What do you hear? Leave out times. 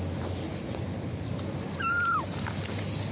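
Very young kittens mewing.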